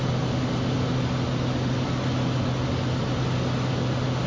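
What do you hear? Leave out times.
Cessna 208B Caravan's PT6A turboprop engine and propeller running steadily in flight, heard inside the cockpit: a constant low hum over an even rush of noise.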